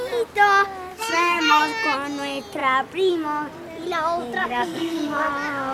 C. Morales, Cogollos de la Vega, Granada, Espagne - Cogollos Vega - Andalousie - été 2015
Cogollos Vega - Andalousie
Ambiance estivale août 2015